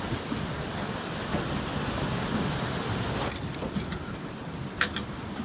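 Steady motor and wind-and-sea noise from a small fishing boat under way. About three and a half seconds in it drops quieter, and a few sharp clicks and rattles follow, the strongest near the end.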